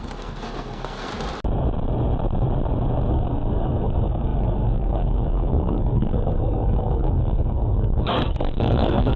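Heavy rain and wind on a dashcam, then a loud, steady rumble of road and engine noise from a car at highway speed. About eight and a half seconds in there is a sudden impact, followed by noisier clatter as the windshield is hit.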